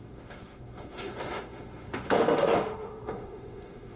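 Condenser fan motor being set in place against the air conditioner's grille cover: a soft scrape about a second in, then a louder short clatter of metal a little past halfway, and a small click after.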